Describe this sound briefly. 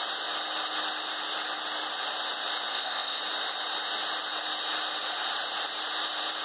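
Porter Cable 7518 router motor running at speed as the spindle of a CNC router, its V-bit engraving a design into a board: a steady high whine over a continuous rushing noise.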